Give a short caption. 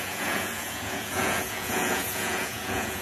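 Welding on the metal end fitting of a sailboat boom: a steady crackling hiss.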